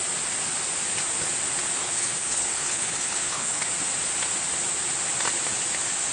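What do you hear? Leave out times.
Meat sizzling on a small charcoal grill.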